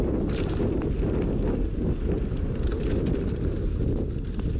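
Wind buffeting the camera microphone as a Scott Gambler downhill mountain bike rolls fast down a dusty gravel track. Tyres crunch on the dirt and stones, and the chain and frame rattle in scattered short clicks and knocks.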